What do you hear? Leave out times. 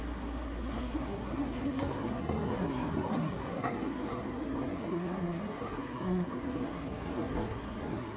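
Running noise heard inside the passenger saloon of a Toyama Chiho Railway 20020-series electric train, the former Seibu 10000-series New Red Arrow, moving at speed: a steady low drone of traction motors and wheels on rail, with scattered clicks and a little wheel squeal. The bogies and motors were reused from the retired original Red Arrow, which makes the motor noise and sway unusually strong for this train.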